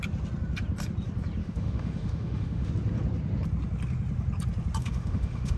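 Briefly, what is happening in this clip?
Eating sounds.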